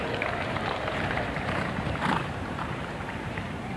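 A show-jumping horse cantering on turf, its dull hoofbeats heard over the steady noise of a stadium crowd, with one sharper noise a little over two seconds in.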